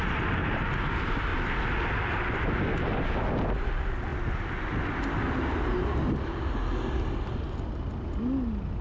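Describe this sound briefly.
Steady wind rush and road noise from riding a Dualtron Victor electric scooter at speed, with a faint steady motor whine underneath.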